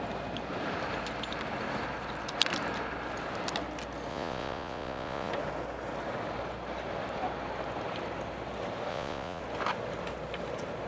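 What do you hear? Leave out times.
Motorcycle engine running at low speed and idling, a steady rumble.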